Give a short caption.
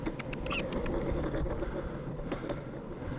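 Longboard wheels rolling on pavement.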